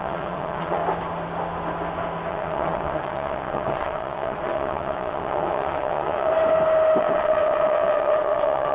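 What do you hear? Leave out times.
DT3-E U-Bahn train slowing into a station, heard from behind the driver's cab: a whine from the electric drive falls steadily in pitch as the train brakes, over a steady rumble of wheels on rail.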